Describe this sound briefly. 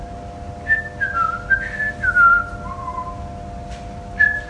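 A person whistling a slow tune in short notes, several sliding downward, in phrases with brief pauses. A few sharp clinks and knocks from kitchenware sound between the notes.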